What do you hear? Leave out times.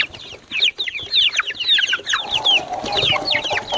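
Four-week-old Light Sussex chicks peeping nonstop, a dense chorus of short falling peeps, with lower, throatier calls now and then.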